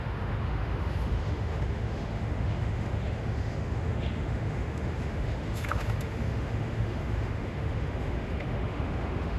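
Steady rushing outdoor noise at a rocky creek, with faint scattered bird chirps and one short sharp chirp about five and a half seconds in.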